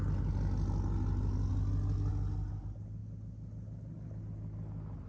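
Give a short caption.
A 2006 GMC Sierra's 5.3-litre V8, fitted with long-tube headers, just started and running with a loud exhaust.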